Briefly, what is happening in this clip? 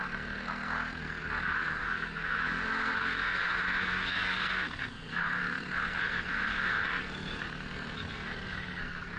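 Off-road motorcycle engine running under load, heard from on board.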